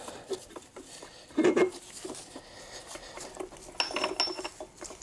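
Steel drive chain and gear clinking and rattling as they are worked onto the sprocket inside an open ATV transaxle case. There are scattered light clicks, a heavier clunk about one and a half seconds in, and more clinking with a short metallic ring near the end.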